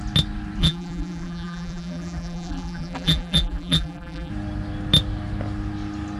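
Sony XAV-AX1000 car stereo's touchscreen giving short key-press beeps as menu items are tapped, seven in all at irregular spacing, over a steady low hum.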